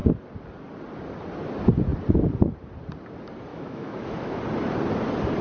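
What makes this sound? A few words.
wind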